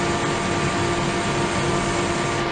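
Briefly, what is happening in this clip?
Ultrasonic tank running with water circulating through it: a steady rushing noise with faint steady tones.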